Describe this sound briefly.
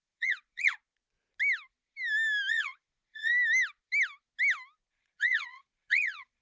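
Elk calf distress calls blown on an elk call.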